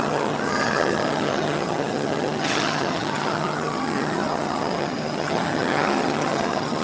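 Indistinct voices echoing in a large hall over a steady clattering haze of toppling dominoes.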